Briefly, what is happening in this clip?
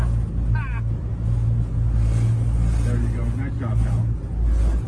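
Amphibious duck tour boat running on the water: a steady low engine drone with water washing along the hull. Passengers' voices can be heard now and then.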